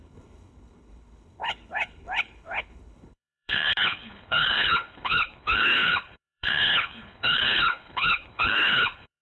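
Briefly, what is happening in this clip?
Demoiselle cranes calling.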